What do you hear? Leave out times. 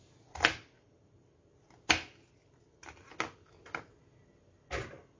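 Kitchen knife chopping a peeled patola (sponge gourd) into chunks on a plastic cutting board. About six sharp chops at uneven intervals, each one the blade going through the soft gourd and striking the board.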